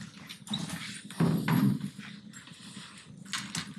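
Lecture-room noise while students work at their laptops: scattered small clicks and rustling, with a brief louder sound about one and a half seconds in and a few sharp clicks near the end.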